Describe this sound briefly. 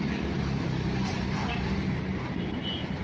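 Heavy bus diesel engine running at a hairpin bend, amid other passing traffic.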